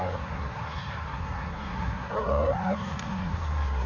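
Domestic hens giving soft, wavering calls: one right at the start and another a little past halfway, over a steady low background hum.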